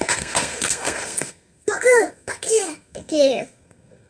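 About a second and a half of rapid, noisy tapping and rustling, then a child's voice giving three short drawn-out vocal sounds.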